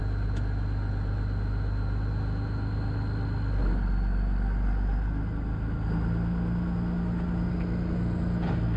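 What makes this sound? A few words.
tractor engine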